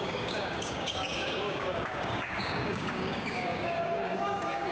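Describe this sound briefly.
A handball bouncing and slapping on a sports-hall court during play, with players and spectators shouting in the echoing hall.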